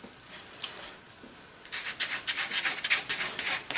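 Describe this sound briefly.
Pencil scribbling rapidly on sketchbook paper in fast looping circular strokes, a dry scratching hiss made of quick repeated strokes.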